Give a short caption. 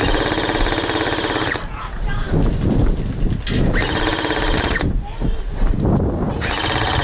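Electric gel blasters firing in full-auto bursts.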